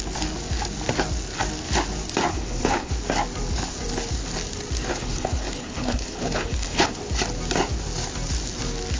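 Scrambled eggs frying in a small metal camping pot, a spatula scraping and knocking against the pot as they are stirred, over a steady sizzle. The clicks come irregularly, a few of them louder than the rest.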